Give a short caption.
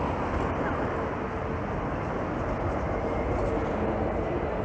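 Steady city street traffic, with an electric city bus passing close by. A faint, steady whine from the bus sits over the traffic noise.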